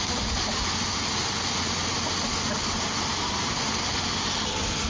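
A large aluminium cooking pot of masala boiling hard over a wood fire: a steady hiss with a low rumble underneath.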